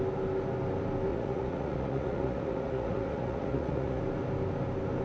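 A steady, even mechanical hum with a couple of held tones over a low hiss, like a fan or ventilation running: the room ambience of a film scene.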